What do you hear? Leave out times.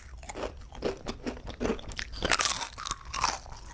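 Close-miked eating: crunching and chewing of crisp food, with irregular crackles and mouth sounds throughout.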